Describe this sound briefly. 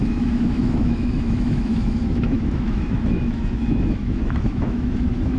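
Mountain bike rolling along a dirt track: a steady low rumble of knobby tyres on packed dirt and gravel, mixed with wind on the microphone, with a few faint clicks.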